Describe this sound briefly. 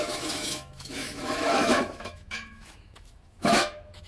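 A KAU-03p cast-iron manhole cover dragged across concrete with a pry bar, making two long grinding scrapes of metal on concrete.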